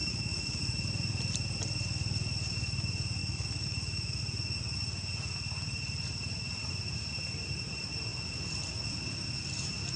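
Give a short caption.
Steady high-pitched drone of insects, two even tones held throughout, over a loud steady low rumble.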